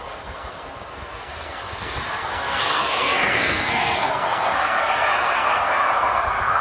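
Motorway traffic noise: tyre and engine rush that swells about halfway through as a vehicle sweeps past, its pitch falling, then a steady louder roar as more traffic approaches.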